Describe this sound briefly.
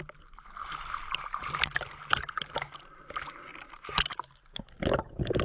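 Lake water splashing and gurgling around a diver at the surface.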